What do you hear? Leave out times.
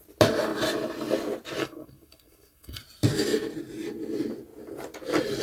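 Plastic Transformers Legacy Armada Hot Shot toy car handled and pushed along a desk mat.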